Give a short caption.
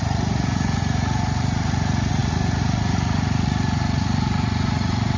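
Wheel Horse garden tractor engine running steadily under load as the tractor churns through mud.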